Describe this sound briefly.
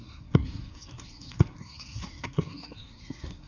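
A basketball dribbled on an outdoor asphalt court, each bounce a sharp slap.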